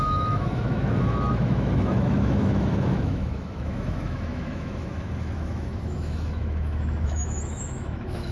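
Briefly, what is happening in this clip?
Front-loading garbage truck's engine running steadily.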